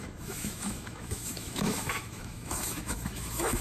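Cardboard shipping box being opened by hand, its flaps pulled back with faint scuffs and rustles, and a single sharp knock a little under two seconds in.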